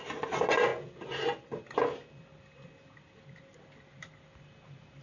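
Metal lid of a large cooking pot being set down and shifted on the pot: a few metallic clatters with short ringing, the loudest about a second in and the last about two seconds in.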